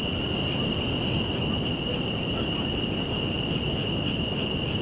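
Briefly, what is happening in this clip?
Night insects, faint.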